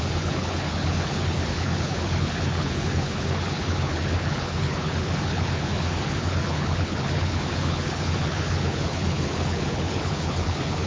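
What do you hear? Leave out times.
Fast Cat M16 ferry under way: a steady low engine drone mixed with the rushing of its churning wake.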